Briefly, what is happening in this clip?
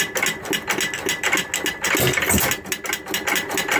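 A 105-year-old Woodpecker hit-and-miss engine running.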